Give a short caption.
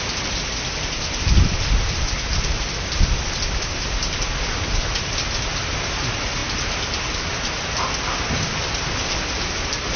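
Heavy rain pouring down, a dense, even hiss of drops pattering on surfaces.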